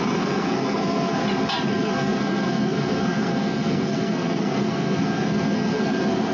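A steady mechanical hum with a few faint held tones underneath, with a short sharp tick about one and a half seconds in.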